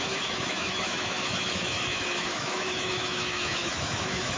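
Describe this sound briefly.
Handheld angle grinder running steadily, its disc grinding the metal sides of a drum brake shoe clean: a harsh, even grinding hiss with a faint motor whine underneath.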